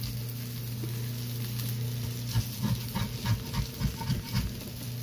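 Potato pancakes frying in a metal pan, with a utensil clicking and scraping against the pan in a run of light knocks from about halfway through as they are turned. A steady low hum sits underneath.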